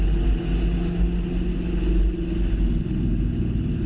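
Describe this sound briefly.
Ford Fiesta ST's turbocharged 1.6-litre four-cylinder heard from inside the cabin at track pace, the revs rising and falling, over heavy low rumble from wind and road.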